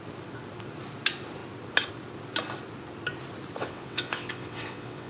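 Metal spoon stirring chopped squash and carrots in an enamelled cast-iron pot, with sharp knocks and scrapes against the pot about every second, over a low steady sizzle of the vegetables frying in the hot curry base.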